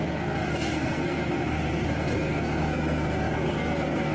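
Heavy diesel truck engine running steadily, with a short hiss about half a second in.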